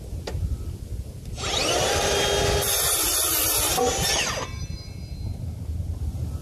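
Metabo cordless circular saw spinning up, cutting through a wooden board for about a second with a louder rasp, then winding down.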